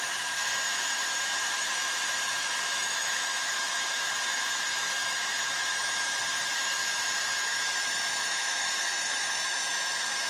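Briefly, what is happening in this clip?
Heat gun running steadily, a rush of hot air with a steady high whine through it, heating a chainsaw crankcase's main bearing toward about 230 degrees so the case can be assembled.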